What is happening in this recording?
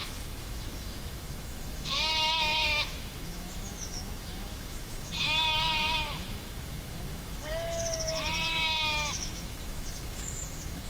Farm in early afternoon (Sheeps, Dog, Birds...)
A farm in Portalegre, Portugal. You can hear sheeps, a dog in the distance, birds...
Recorded with a Zoom H1n.
field-recording, dog, soft, nature, cold, ambiance, bird, bleat, wind, bark, ambient, light, trees, sheeps, bleating, barking, leaves, forest, winter, birds, fie